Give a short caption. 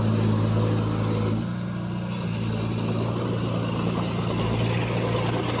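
Diesel engine of a small crawler bulldozer working under load as it pushes rock and soil, its engine speed dropping and recovering several times, with noise of the machine working the spoil.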